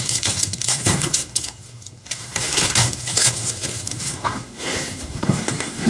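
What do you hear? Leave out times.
Irregular rustling, light pattering and small clicks on the newspaper lining of a glass reptile tank as a bearded dragon and loose feeder crickets move over the paper.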